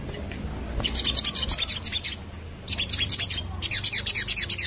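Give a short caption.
A caged sogon singing.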